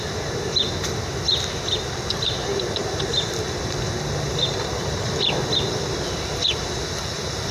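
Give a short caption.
Small birds chirping.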